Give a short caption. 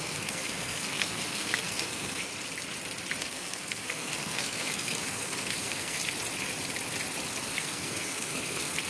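Heavy rain falling steadily, with runoff streaming off the roof edge close by in a dense, even hiss.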